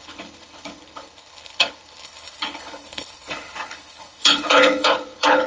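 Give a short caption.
Metal clicks and clanks from a backhoe's joystick control levers and linkage being worked by hand.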